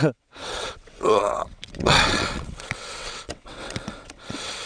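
A rider breathing hard, with gasps and heavy breaths close to the microphone. The loudest comes about two seconds in, after a brief voiced sound at the very start.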